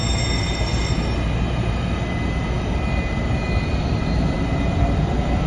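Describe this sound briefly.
Taiwan Railways EMU900 electric multiple unit pulling out of an underground platform: a steady rumble of the moving cars with the traction motors' whine climbing in pitch as it gathers speed.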